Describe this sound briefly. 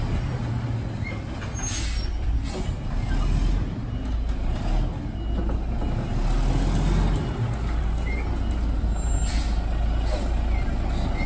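Mack garbage truck's diesel engine running, with several short, sharp air-brake hisses as it creeps along and stops.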